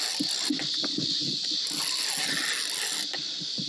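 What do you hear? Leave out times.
Spinning reel being cranked against a hooked fish, with irregular low knocks and a few sharp clicks from the reel and rod.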